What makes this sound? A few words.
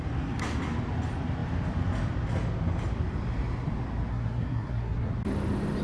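air conditioner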